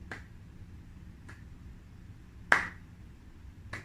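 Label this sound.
finger snap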